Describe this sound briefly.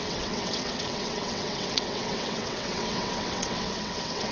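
Meat frying in a pan.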